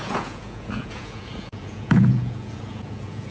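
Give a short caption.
Water pouring into a small bowl on a stainless steel surface.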